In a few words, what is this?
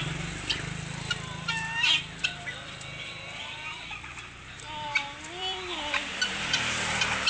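poultry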